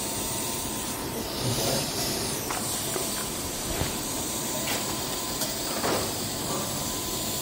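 Operating-room background: a steady hiss with a faint steady tone under it and a few faint clicks and knocks.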